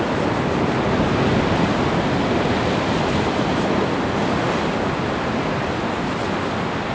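Steady rush of ocean surf breaking on a rocky shore.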